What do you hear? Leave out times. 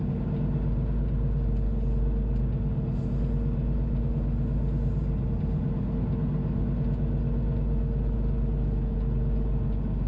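Peterbilt semi truck's diesel engine running as the truck rolls slowly across a lot, heard from inside the cab.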